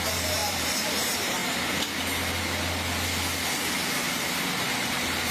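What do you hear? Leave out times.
Electric bench grinding wheel running with a steady motor hum while a steel surgical-scissors part is pressed against it, giving a continuous grinding hiss.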